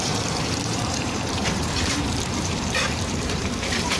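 Stir-fried chicken and vegetables sizzling on a hot iron sizzle plate: a steady hiss with a few short pops.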